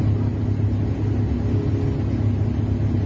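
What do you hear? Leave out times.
Engine of heavy lifting equipment running steadily, a loud, even low drone with no revving.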